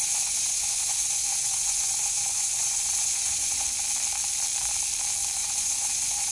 Poznan, Jezyce district, at the office - ginseng tab
everyday office routine - dissolving a ginseng tab in a glass of water.
Poznań, Poland